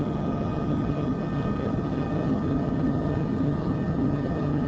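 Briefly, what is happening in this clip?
Steady cabin noise of an Airbus A319 in flight shortly after takeoff: jet engines and airflow running evenly, with a constant whine from the engines over a broad rumble.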